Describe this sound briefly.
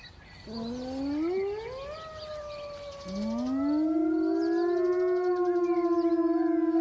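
A grey wolf pack howling.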